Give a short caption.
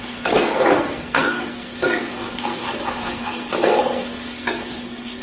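Metal spatula stirring vegetables in a steel pot.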